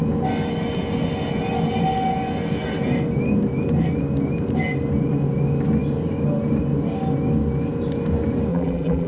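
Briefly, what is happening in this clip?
Light rail tram running, with a steady low rumble and hum.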